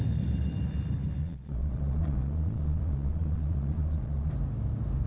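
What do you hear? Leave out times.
Jet aircraft engine noise.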